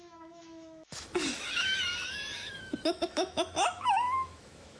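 A grey cat's drawn-out meow falling in pitch and trailing off. About a second in it cuts to a high-pitched voice squealing, then a quick run of short yelps and a brief whine.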